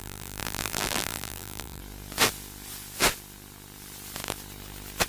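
Audio of an analog FPV video link: a steady faint hiss and hum broken by five sharp static crackles, two close together about half a second in and the others spread through the rest.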